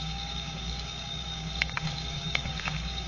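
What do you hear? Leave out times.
International Harvester 1055 XL tractor's diesel engine running steadily under way, heard from inside the cab, with a steady whine above the low rumble.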